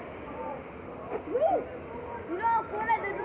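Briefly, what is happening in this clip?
Several young voices shouting and calling out over one another during play, with no clear words.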